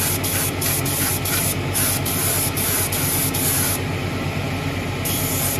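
Airbrush spraying metal etch primer, a steady hiss of air, with a steady low hum underneath.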